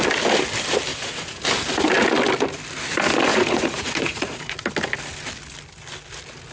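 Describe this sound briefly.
Ice cubes poured from a plastic ice bag into a Yeti hard cooler: the ice tumbles in and the bag crinkles.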